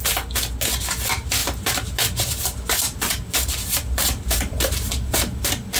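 A deck of oracle cards being shuffled by hand: a quick, even run of soft card snaps, about five or six a second.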